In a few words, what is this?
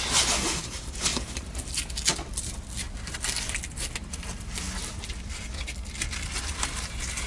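velcro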